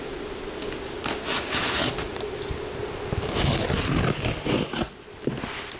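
Scissors slitting the packing tape on a cardboard shipping box, with tape ripping and cardboard scraping: a string of irregular rasps starting about a second in, loudest around the middle and stopping about a second before the end.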